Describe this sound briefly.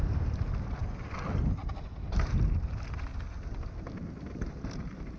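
Wind rumbling over an action camera's microphone as a YT Tues downhill mountain bike runs down a dirt trail, with tyre noise and rattling knocks from the bike over bumps.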